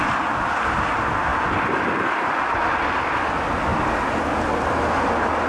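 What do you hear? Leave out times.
Jet engines of a Ryanair Boeing 737 taxiing, a steady rushing hum.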